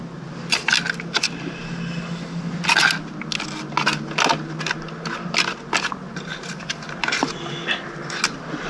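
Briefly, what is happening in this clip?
Light, irregular clicks, crinkles and scrapes of hands handling food and its wrapping, over a faint steady low hum.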